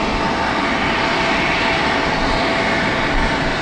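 Embraer E175 regional jet taxiing, its turbofan engines at low taxi power giving a steady whine over an even rush.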